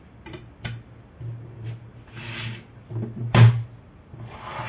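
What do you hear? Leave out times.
Plastic CD jewel case being handled and closed: a series of small plastic clicks and rubbing.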